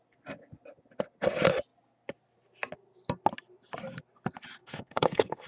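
Handling noise on a workbench: an irregular run of clicks, knocks and short scrapes and rustles. The two longest scrapes come about a second in and again near the end.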